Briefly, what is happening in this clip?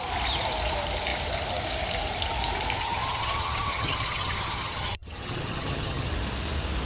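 Splashing and trickling water from a tiered stone garden fountain falling into its pool, a steady hiss of water between two abrupt edit cuts, with quieter outdoor ambience before and after.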